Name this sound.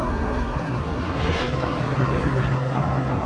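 truck engine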